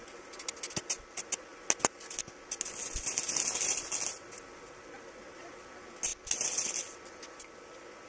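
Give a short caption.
Stick welding arc from an iBELL 220A IGBT inverter welder, with the electrode being struck and tapped on the steel bracket. Sharp crackles and clicks come throughout, and the arc catches and sputters in three hissing bursts.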